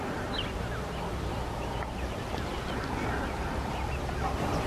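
Outdoor bush ambience: scattered short bird calls over a soft steady background hiss and low rumble.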